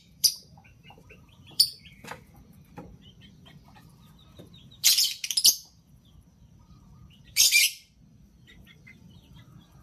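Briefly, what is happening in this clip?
Lovebirds chirping.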